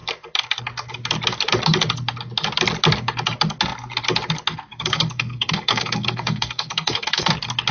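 Typing on a computer keyboard: a quick, dense run of key clicks with a few short pauses, over a low steady hum.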